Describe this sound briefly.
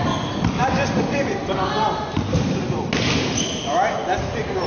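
A basketball bouncing on a hardwood gym floor in a string of irregularly spaced bounces, echoing in a large hall, over a background of indistinct voices.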